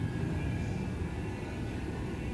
Hiddenseer Str., Berlin, Germany - The Hinterhof from my 3rd floor window. Sunday, 2 days after Covid-19 restrictions
The weather is beautiful. My inner Hinterhof always gives good protection from street noise but not from the planes above. But during the Covid-19 crisis flights are significantly reduced - there are still one or two - and traffic is also down. The background sound is appreciably quieter. On this occasion the Sunday church bells are ringing in the distance and someone's radio is playing through a window open to the good weather and fresher than normal air.